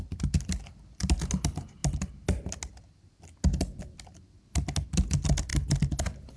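Typing on a computer keyboard: rapid key clicks in about five quick bursts with short pauses between them.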